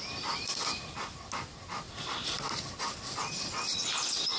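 A dog panting, faint and rhythmic.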